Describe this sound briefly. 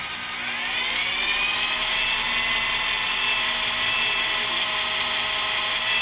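Ryobi electric drill boring a 1/8 inch pilot hole into a bicycle frame tube.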